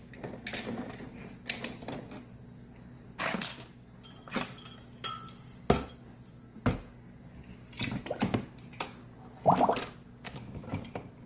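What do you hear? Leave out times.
Scattered metal clinks and knocks from wire coat hangers and aluminum parts being handled and lowered into a plastic bin of caustic solution, roughly a dozen sharp strikes at uneven intervals, over a faint steady low hum.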